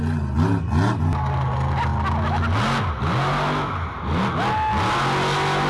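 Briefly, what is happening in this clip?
Monster truck engines revving hard, their pitch climbing and dropping again and again as the throttle opens and closes.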